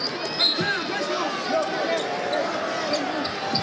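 Basketball being dribbled on a hardwood arena court over steady crowd noise during live play.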